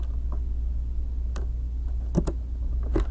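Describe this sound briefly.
Computer keyboard and mouse clicks.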